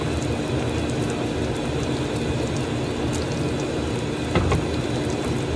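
Pot of bitter melon soup simmering on the stove: a steady low bubbling hiss, with a short click right at the start and a soft knock about four and a half seconds in.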